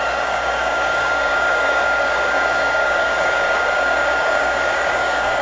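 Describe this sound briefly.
Handheld heat embossing gun running steadily: a constant rush of hot air with a thin steady whine from its fan motor, melting black embossing powder on stamped cardstock.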